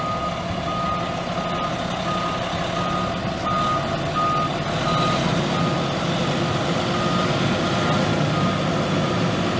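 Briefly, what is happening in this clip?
Caterpillar C12 inline-six turbo diesel of a 2002 Freightliner FLD120 semi running.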